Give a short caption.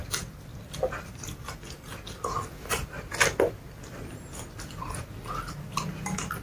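A person eating close to the microphone: biting and chewing chicken wing.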